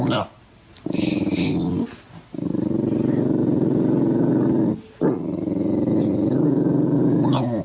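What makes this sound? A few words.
dog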